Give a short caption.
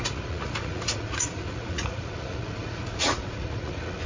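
A few sharp clicks and taps from a macaw's beak and claws knocking on dishes and the countertop as it eats, over a steady low hum.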